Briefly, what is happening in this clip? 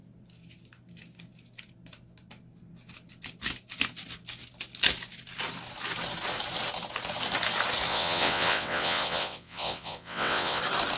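Clear plastic piping bag full of plastic beads crinkling and rustling as it is squeezed, the beads rattling inside it and spilling out onto the slime. Scattered crackles come first.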